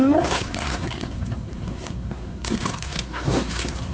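Plastic zip-top bags crinkling as they are handled and pulled from a box, in irregular scratchy rustles. A short hummed voice sound, steady and then rising, comes at the very start.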